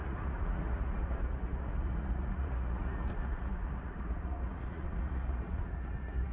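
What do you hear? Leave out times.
Steady tyre and engine rumble of a car driving at highway speed, heard from inside the cabin.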